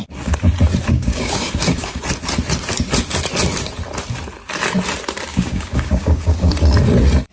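Parchment paper crinkling and rustling in quick irregular crackles as an Old English Bulldog noses and licks at it on a baking sheet.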